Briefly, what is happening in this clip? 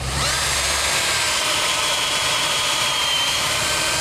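Cordless drill boring holes into a wooden log, in two runs.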